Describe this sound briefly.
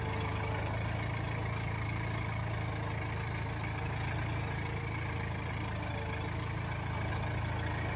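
Steel-wheeled Case tractor's engine running steadily under load as it drags a weighted sled on a chain in a tractor pull.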